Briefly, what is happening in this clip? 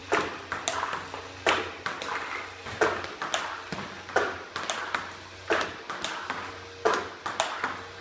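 Table-tennis ball fed by a ball machine and hit with repeated forehand strokes.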